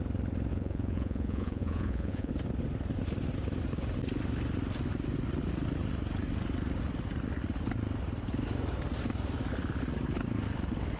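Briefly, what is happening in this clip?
Dirt bike engine running steadily while being ridden.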